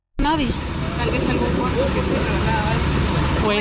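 Sound cuts out completely for a moment at the start, then a steady low vehicle-engine rumble with street noise and faint voices in the background; speech resumes near the end.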